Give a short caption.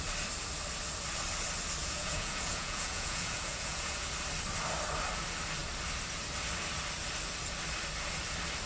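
Long Island Rail Road commuter train running along the Main Line, heard from on board: a steady rumble and rush of wheels on rail that barely changes in level.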